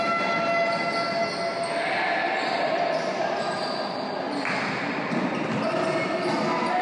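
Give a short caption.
Basketball game in an echoing sports hall.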